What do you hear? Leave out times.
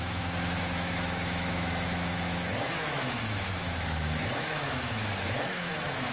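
Four-cylinder motorcycle engine idling with a vacuum gauge set connected for carburettor synchronisation.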